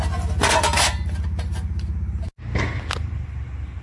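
Rustling and scraping as a metal license plate is held against a bracket and its bolts are started by hand, over a steady low pulsing hum. The sound cuts out for an instant about two and a half seconds in, and a single sharp click follows.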